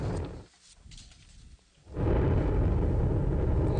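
Low rumble of a Delta IV rocket's RS-68 main engine and GEM-60 solid rocket motors in flight, heard from the ground. The rumble cuts out to near silence for about a second and a half, then comes back and swells briefly before settling.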